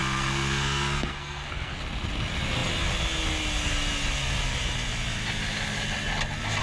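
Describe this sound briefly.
Hyosung race motorcycle's engine under hard acceleration on track, its note climbing again and again as it runs up through the revs, with sudden drops as the rider changes gear or shuts the throttle.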